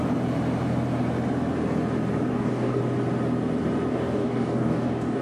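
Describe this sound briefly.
Cessna 421's twin propellers and geared, turbocharged Continental flat-six piston engines in flight, heard inside the cabin: a loud, steady drone with a low hum and several steady tones.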